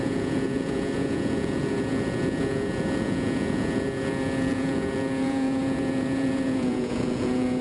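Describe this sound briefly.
Extra 260 aerobatic plane's propeller engine running steadily under wind rush, filmed from on board.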